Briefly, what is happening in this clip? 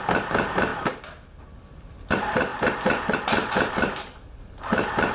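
Electric gel-ball blaster firing on full auto: a rapid, even rattle of shots in about six bursts.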